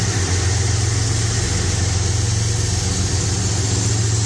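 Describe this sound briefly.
CSX diesel locomotives passing close by, their engines running with a steady deep drone.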